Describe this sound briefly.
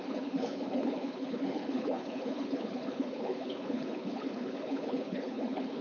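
Aquarium filtration in a room of fish tanks: steady bubbling and gurgling of water from air-driven sponge filters and pipework.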